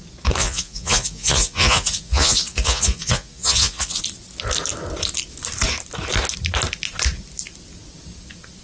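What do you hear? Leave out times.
Wooden spoon scooping and scraping spicy lobster fried rice and melted cheese on a metal tray.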